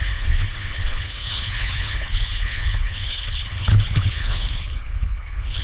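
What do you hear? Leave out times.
Skis running and carving on groomed snow: a scraping hiss that swells and fades with the turns, over steady wind rumble on the action camera's microphone.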